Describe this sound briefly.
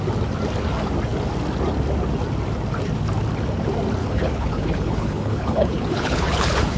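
Water washing and splashing along the hull of a small wooden sailboat under way, with wind rumbling on the microphone.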